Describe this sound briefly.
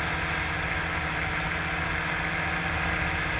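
Engine of an open ultralight trike running steadily in flight, mixed with a rushing hiss of airflow.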